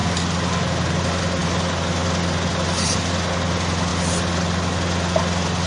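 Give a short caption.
A steady low machine hum with a constant hiss, unchanging in level, with two faint clicks along the way.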